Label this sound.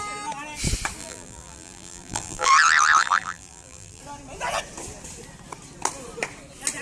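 whistle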